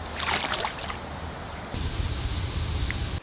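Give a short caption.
Shallow creek water.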